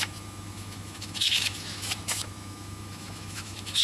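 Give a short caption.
Paper pages of a thick book turned by hand one at a time: about four short, crisp swishes, over a low steady hum.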